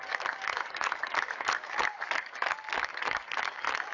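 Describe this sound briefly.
Stadium crowd applauding: a dense, steady clapping of many hands.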